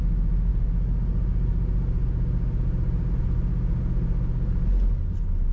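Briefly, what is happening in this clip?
Ford 351 Windsor V8 with a Race Demon four-barrel carburetor, heard from inside the cabin.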